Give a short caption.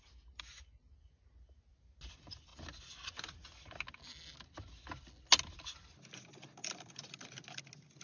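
Small plastic parts of a Toyota Corolla heater vent control knob assembly being handled.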